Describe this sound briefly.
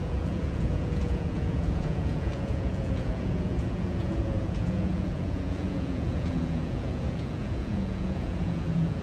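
Inside the cabin of a Bukit Panjang LRT C801B train, a rubber-tyred Bombardier Innovia APM 300R people mover, running with a steady rumble.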